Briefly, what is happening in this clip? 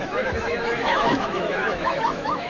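Crowd of spectators chattering, with many voices overlapping into a steady babble and no single voice standing out.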